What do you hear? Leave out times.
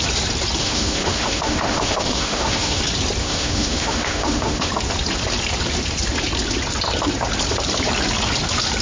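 Water trickling and pouring off a turning water wheel: a steady splashing run of water with many small, irregular splashes and drips.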